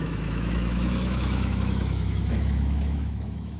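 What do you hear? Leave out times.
Heavy diesel trucks passing on a city road, engines running over steady tyre and traffic noise.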